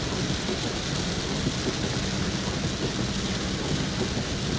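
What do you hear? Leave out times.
Heavy rain falling steadily on a car, heard from inside the cabin, with a steady low hum from the car running underneath.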